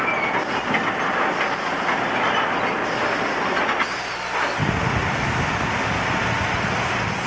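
Sawmill machinery running: a log conveyor carries logs up to the mill's second deck with a steady mechanical clatter. About four and a half seconds in, a deeper, heavier rumble comes in.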